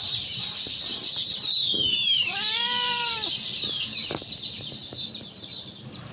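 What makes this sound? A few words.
cat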